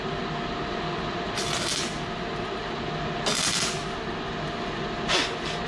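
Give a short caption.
Stick (arc) welder striking short arcs on the thin-walled steel handle pipe of a push lawnmower.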